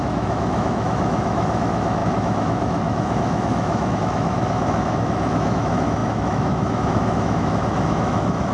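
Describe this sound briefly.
Class 153 diesel railcar moving slowly, its underfloor diesel engine running, with a few brief squeals from the wheels on the rails.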